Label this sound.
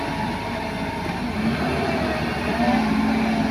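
diesel engine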